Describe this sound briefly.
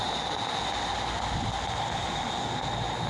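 Gas-fired Aster Krauss 0-4-0 gauge 1 live steam model locomotive hissing steadily, over a steady high-pitched whine.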